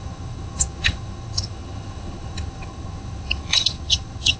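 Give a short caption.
Roasted chestnut shell cracking and peeling under the fingers.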